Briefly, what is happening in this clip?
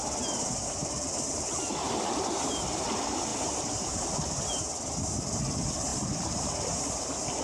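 Steady outdoor harbourside noise.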